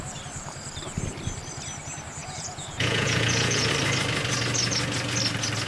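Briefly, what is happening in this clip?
A vehicle engine idling with a steady low hum, among outdoor sound with many short high chirps.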